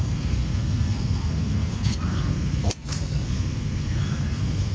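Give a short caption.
Sharp cracks of an iron striking golf balls off turf, four strikes spread through, over a loud, steady low rumble.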